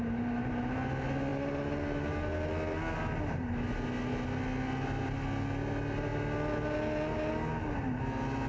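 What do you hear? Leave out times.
Ford Escort race car's engine at full throttle, heard from inside the cockpit: the pitch climbs steadily through each gear and drops sharply at each upshift.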